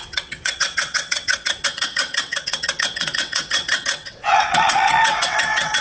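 A metal fork beating eggs in a small ceramic bowl, clicking rapidly against the sides at about seven strokes a second. About two-thirds of the way in, a rooster crows loudly for about two seconds over the beating.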